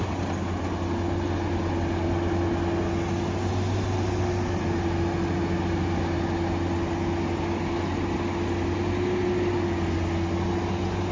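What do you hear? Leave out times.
Maxxi NDR 102L rice combine harvester running while it harvests.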